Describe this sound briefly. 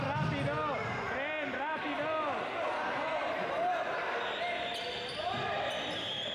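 A large group of students shouting and cheering in an echoing sports hall, over running feet thudding on the court floor.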